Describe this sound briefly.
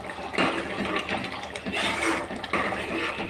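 A spatula and ladle stirring thick tamarind gravy in a wide pan: wet sloshing with the utensil scraping and knocking against the pan.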